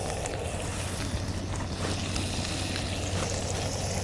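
Meat sizzling in a cast iron skillet on a propane camp stove, steady throughout, with a constant low hum underneath and a few light clicks.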